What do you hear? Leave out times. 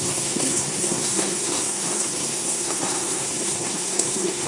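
Sliced onions sizzling in hot sunflower oil in a wide metal pan, a steady hiss.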